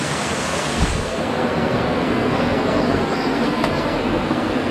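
Steady rushing of a stream's flowing water, with a low bump about a second in and a few faint high chirps around the middle.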